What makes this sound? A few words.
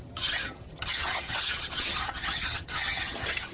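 scraping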